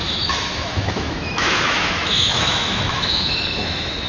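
Court shoes squeaking on the sports-hall floor: several drawn-out high squeaks, the longest lasting about two seconds past the middle, over the echoing background noise of a large hall.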